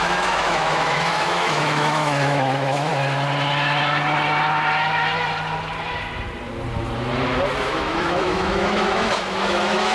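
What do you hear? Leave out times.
Rally cars passing at full throttle on a tarmac special stage, engine pitch climbing and dropping as they change gear.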